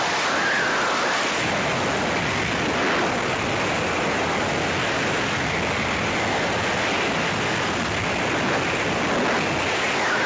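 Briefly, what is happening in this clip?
Loud, steady freefall wind buffeting the microphone during a tandem skydive.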